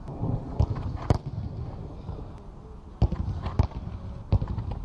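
A series of sharp thuds, about six in five seconds, from footballs being kicked at goal during a warm-up, some striking the goal frame and net the camera is fixed to, over steady background noise.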